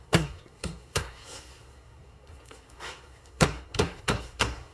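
A wooden plate being knocked down onto a jigsaw with the palm of the hand: sharp wooden knocks, three in the first second and a half, then after a pause a quicker run of about five. The tight-fitting plate is being driven on until it meets the blade.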